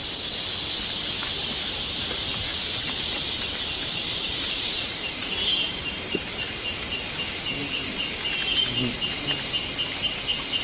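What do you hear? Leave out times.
Forest insect chorus: a steady high-pitched buzz.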